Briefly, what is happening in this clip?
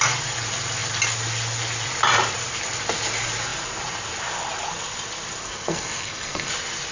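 Minced meat and sliced potatoes sizzling in a non-stick pan as a wooden spatula stirs in freshly added yogurt, scraping and tapping against the pan.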